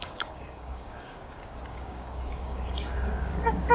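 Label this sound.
camera shutter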